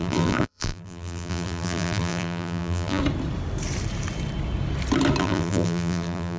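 Pitted dates dropped by hand into the plastic bowl of an electric chopper, landing with soft squishy thuds several times, with a sharp click about half a second in.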